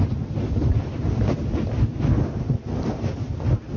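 Wind buffeting the microphone: a loud, gusting low rumble that rises and falls.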